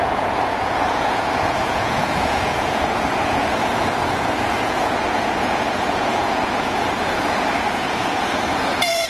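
Narrow-gauge TU10 diesel locomotive running steadily as it slowly approaches with its passenger train. Near the end a short high tone with overtones cuts in.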